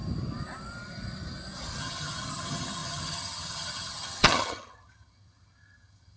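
Low rumbling noise, then a single loud, sharp bang from the burning bus about four seconds in, ringing briefly before the sound drops away to a faint background.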